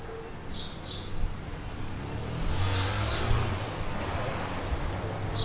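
Street sound: a vehicle passes by in the middle, its noise swelling and fading over about two seconds. A small bird gives short high chirps in pairs near the start and near the end.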